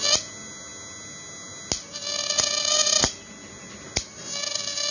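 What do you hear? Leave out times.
Homemade 12 V to 1200 V electric fishing inverter buzzing while its electrode is powered in a bucket of water, with several sharp clicks at intervals.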